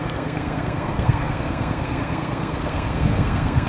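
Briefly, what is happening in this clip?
Wind buffeting the microphone: a steady low rumble, with a faint steady hum underneath.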